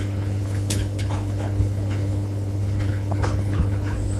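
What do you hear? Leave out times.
Kegland BrewZilla 3.1.1's recirculation pump humming steadily while wort pours from the return pipe onto the foamy mash.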